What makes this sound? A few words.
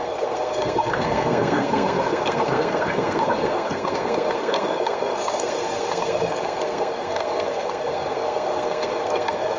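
machine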